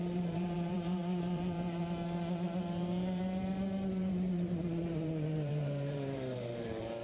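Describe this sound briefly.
Racing kart engine heard from on board, running at high revs.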